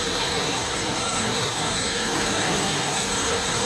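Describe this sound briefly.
The Twin Dream model plane's electric motors and propellers whining steadily in flight, heard through the airframe over heavy wind rush on the onboard camera's microphone.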